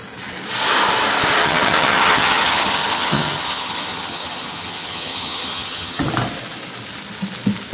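Thin pancake batter sizzling in a hot oiled frying pan. The sizzle jumps up about half a second in as the batter hits the pan, then slowly dies down as the first pancake sets.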